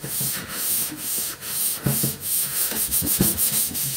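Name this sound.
sponge scrubbing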